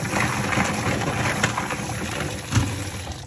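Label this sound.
water tap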